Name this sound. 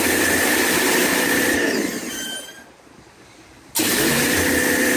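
pressure washer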